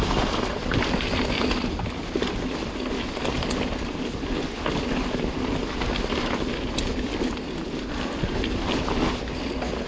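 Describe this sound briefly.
Mountain bike ridden fast over singletrack, heard from a camera on the bike or rider: wind buffeting the microphone over a rumble of tyres on the trail, with frequent clicks and rattles from the bike over rough ground.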